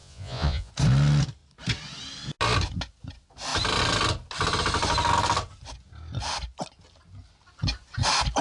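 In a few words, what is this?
piglets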